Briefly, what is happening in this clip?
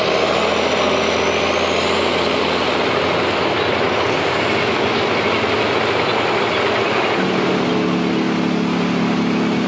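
Heavy demolition machinery, a big-wheeled earthmover and trucks, running and rolling in as one dense, loud, continuous rumble of engines.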